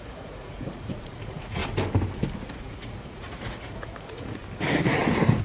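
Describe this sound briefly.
Rabbits moving about a wire-and-slat hutch floor.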